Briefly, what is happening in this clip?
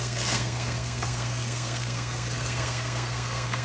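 A pot of water heating on an electric hob: a steady hiss over a low hum.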